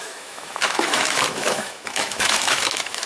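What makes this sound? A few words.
plastic packaging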